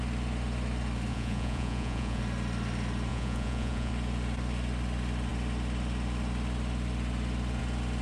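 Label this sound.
tractor engine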